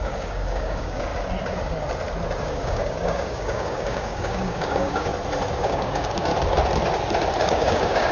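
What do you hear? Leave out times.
Gauge 1 live-steam model train, an Aster Schools 4-4-0 hauling coaches, running on garden track with its wheels clicking over the rail joints.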